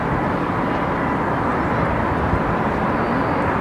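Steady outdoor background noise: an even rush with a faint steady tone.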